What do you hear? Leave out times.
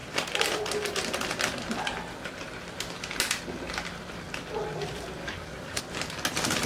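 Irregular crackling clicks of a plastic sachet being handled as dried sibot soup herbs are pulled out and dropped into a wok, in short clusters with brief pauses.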